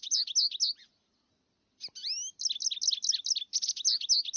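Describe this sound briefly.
American goldfinch singing.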